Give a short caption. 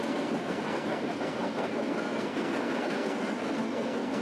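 BNSF freight train rolling past, its cars' steel wheels rumbling and clacking on the rails with a steady low hum underneath.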